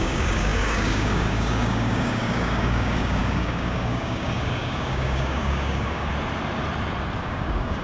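Steady city street noise from road traffic, with the low hum of a vehicle engine coming and going.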